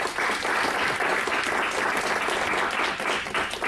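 Audience applauding: many people clapping steadily at the end of a talk.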